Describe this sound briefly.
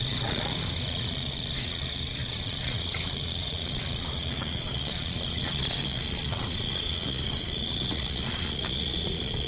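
Night chorus of crickets: a steady high-pitched trill that swells and fades slightly in a slow pulse, over a faint low rumble.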